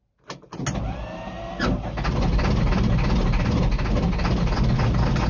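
Hino LB660A truck's diesel engine cold-starting after glow-plug preheat: the starter engages with a couple of clicks and cranks briefly with a rising whine, then the engine catches about two seconds in and settles into a steady, loud run.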